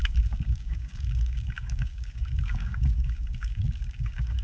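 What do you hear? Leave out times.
Underwater sound heard through a GoPro's waterproof housing: a low rumbling surge of choppy water, scattered with small sharp clicks and crackles.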